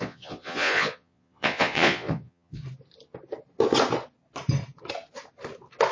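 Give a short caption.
Hockey card boxes and packs being handled and torn open: irregular rustling and tearing of wrappers and cardboard, with light knocks as boxes are set down on a glass counter.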